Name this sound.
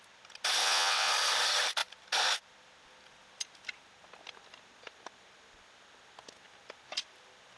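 reciprocating saw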